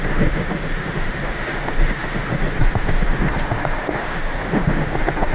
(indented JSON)
{
  "title": "Anyksciai, Lithuania, hydrophone",
  "date": "2021-11-01 15:35:00",
  "description": "River flow sound throught underwater microphones",
  "latitude": "55.50",
  "longitude": "25.07",
  "altitude": "69",
  "timezone": "Europe/Vilnius"
}